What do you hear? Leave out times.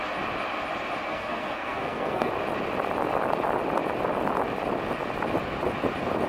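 Ford Bronco's 5.8-litre V8 running as the truck drives by slowly, mixed with wind noise on the microphone.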